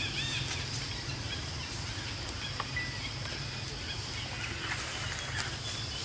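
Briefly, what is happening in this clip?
Outdoor forest ambience with a steady low rumble.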